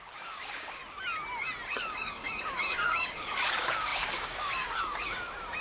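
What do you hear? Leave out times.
A flock of birds calling, many short overlapping calls in a continuous chatter.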